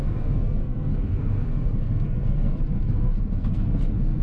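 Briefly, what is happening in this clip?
Cat 963K track loader's diesel engine running steadily with a low rumble.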